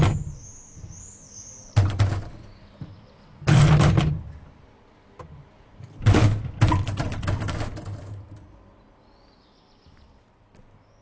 Sound effects > Other mechanisms, engines, machines
City's recessed bin - 250607 06h35 Albi
Subject : Recoding a bin that's mostly in the floor from Albi. Date YMD : 2025 06 07 (Saturday). Early morning. Time = 06h35. Location : Albi 81000 Tarn Occitanie France. Hardware : Tascam FR-AV2, Rode NT5 with WS8 windshield. Had a pouch with the recorder, cables up my sleeve and mic in hand. Weather : Grey sky. Little to no wind, comfy temperature. Processing : Trimmed in Audacity. Other edits like filter, denoise etc… In the sound’s metadata. Notes : An early morning sound exploration trip. I heard a traffic light button a few days earlier and wanted to record it at a calmer time.
2025, 81000, Albi, bin, City, clang, closing, Early, Early-morning, France, FR-AV2, hand-held, handheld, lid, Mono, morning, NT5, Occitanie, opening, Outdoor, Rode, Saturday, Single-mic-mono, Tarn, Tascam, urbain, Wind-cover, WS8